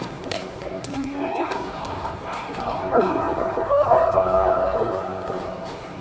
Kom El Deka, Alexandria, Egypt
Kom el Deka (Kom el Dik) is a popular area in Alex, hidden in the center part of the city, between its most luxurious streets. The area is famous becouse is populated by black Egyptian, mostly coming from the south of the country.
El Attareen, Alexandria, Egypt